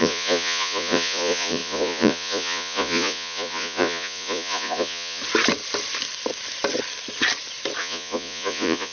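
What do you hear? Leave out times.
Food sizzling as it fries in a pan, a steady hiss.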